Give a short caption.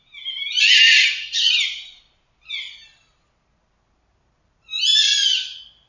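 Fox calls of the mating season.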